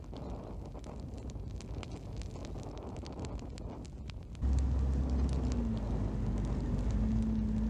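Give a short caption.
Steady crackling, hissing noise full of fine clicks.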